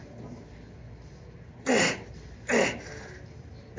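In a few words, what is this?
grunting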